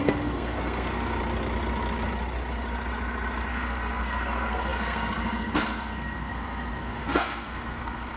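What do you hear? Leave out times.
Mercedes-Benz MBE4000 inline-six diesel engine idling steadily.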